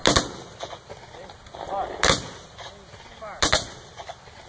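Black-powder muskets firing blank charges down an infantry line: three sharp, uneven reports, each two shots close together, a fraction of a second in, just over two seconds in, and near the end.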